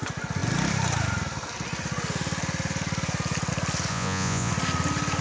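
A small engine running steadily with a fast, even pulse, revving up and back down briefly about half a second in.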